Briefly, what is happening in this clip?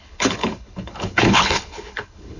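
Cardboard gift box being opened by hand: a few soft knocks and rustles as the lid is lifted and handled.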